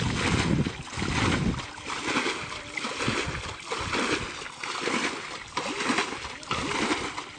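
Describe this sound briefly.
Shallow muddy water splashing and sloshing in a run of irregular bursts as it is scooped by hand and with a metal bowl.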